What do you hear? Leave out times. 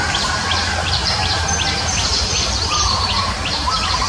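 Forest ambience: birds chirping and calling over a rapid, high-pitched chirring that runs throughout, with a steady low background rumble.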